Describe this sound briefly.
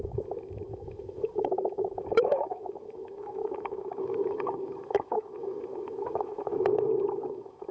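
Muffled underwater sound picked up by a camera held below the surface: swelling, gurgling water movement with scattered sharp clicks.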